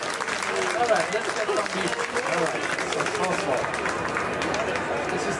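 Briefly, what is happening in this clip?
Audience applauding with voices calling out among the claps, right after a violin piece ends.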